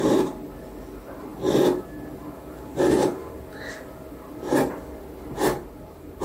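Sharp knife cutting slits through puff-pastry dough onto a wooden board: six short, soft cutting sounds about a second apart.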